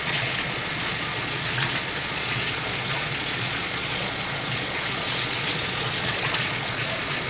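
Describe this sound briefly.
Water pouring steadily from a filter return hose into a tank, splashing and bubbling at the surface, over a steady low hum from the filter pump.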